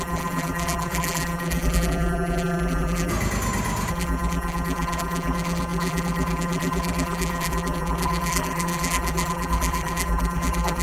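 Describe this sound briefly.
Engine of a Wood-Mizer portable sawmill running steadily.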